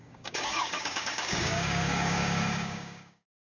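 Mercedes-Benz engine cranking with a sharp click, catching after about a second, and settling into a steady idle before it cuts off suddenly near the end.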